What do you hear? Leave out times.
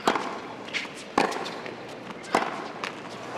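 Tennis rally on a hard court.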